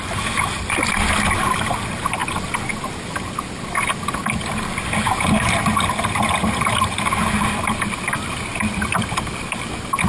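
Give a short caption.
Kayak paddling on calm river water: the paddle blades dipping and pulling, with water splashing, dripping and lapping against the hull in many small irregular clicks and splashes.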